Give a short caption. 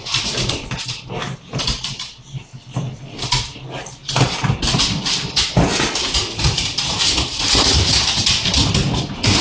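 Small dog playing with a toy ball on a wooden floor: irregular clicks and scuffles of claws and paws and of the ball being knocked about.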